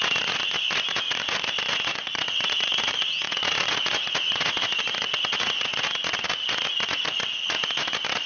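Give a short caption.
Fireworks display: dense, continuous crackling from crackling-star effects and bursts, over a steady high-pitched whine.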